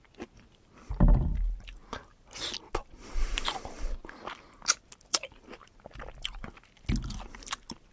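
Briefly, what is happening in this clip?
A person eating close to the microphone: irregular chewing, biting and crunching mixed with slurps.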